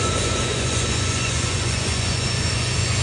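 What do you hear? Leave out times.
Tank cars of a freight oil train rolling slowly past on a curve, steel wheels squealing against the rails in several thin high tones over a steady low rumble.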